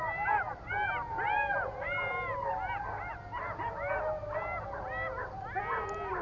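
A pack of golden jackals howling in chorus: many overlapping wavering wails and high yips, each rising and falling in pitch.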